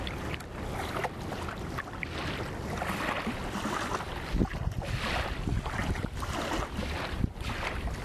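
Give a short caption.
Wind buffeting the microphone: a steady rushing noise broken by frequent brief gusts and thumps, with a low rumble underneath.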